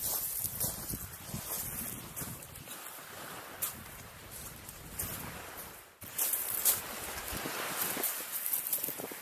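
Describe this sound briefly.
Wind and small waves washing onto a shingle beach, in slow swells, with pebbles crunching underfoot and scattered clicks.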